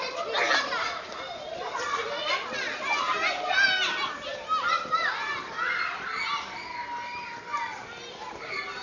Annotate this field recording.
Children playing in the kindergarten.